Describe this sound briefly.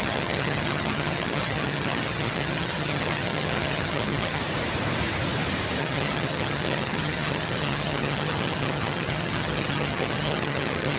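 Rushing floodwater: a loud, steady rush of water with no distinct tones.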